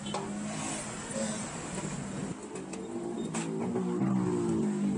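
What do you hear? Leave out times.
Compressed-air blow gun blasting air through a motorcycle carburetor to clean it out.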